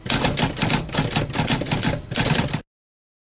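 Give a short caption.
Typewriter typing.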